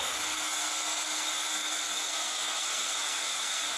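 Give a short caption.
Cordless drill boring a hole in an aircraft engine's exhaust header pipe for an exhaust gas temperature probe, running steadily under load.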